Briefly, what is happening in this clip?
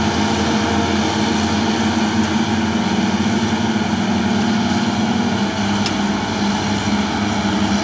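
Heavy diesel engines of Caterpillar 627G motor scrapers running steadily.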